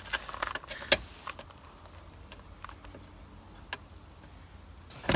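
Small scattered clicks and ticks of a bolt being threaded in by hand inside a car's door-handle recess, against the plastic door trim. There is a sharper click about a second in and a louder knock near the end.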